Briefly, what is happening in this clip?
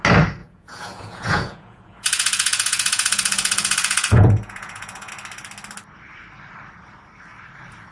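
A plastic instant-noodle packet snipped with scissors and crinkling, with a couple of knocks.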